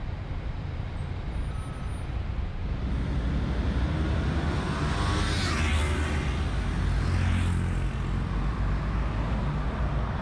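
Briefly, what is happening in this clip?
Road traffic on a city bus corridor: a steady engine rumble of city buses, including an articulated bus.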